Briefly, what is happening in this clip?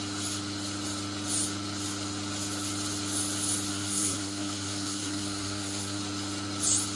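Myford lathe running with a steady hum while its cutting tool takes a very light pass along a spinning brass workpiece, a faint scraping of the cut over the machine's sound.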